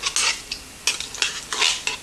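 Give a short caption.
A metal spoon scraping and clinking inside an open tin can as whole berry cranberry sauce is scooped out: irregular light clicks and short scrapes.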